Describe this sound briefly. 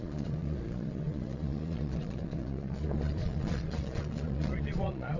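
JCB telescopic loader's diesel engine running steadily under load, heard from inside the cab while it drives with a full bucket.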